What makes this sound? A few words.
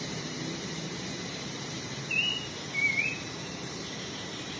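bird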